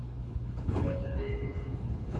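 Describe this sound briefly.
Seibu 40000-series electric train standing at a platform, its onboard equipment giving a steady low hum.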